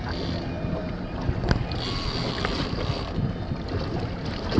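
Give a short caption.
Wind on the microphone and water lapping against a small boat's hull.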